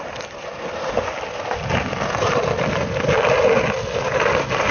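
Plastic saucer sled scraping down an icy, snow-covered road, growing steadily louder as it comes closer.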